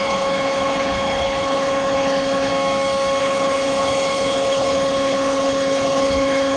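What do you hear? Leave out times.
WORX WG584 40V cordless turbine leaf blower running at a steady speed: a steady whine over a rush of air from the nozzle.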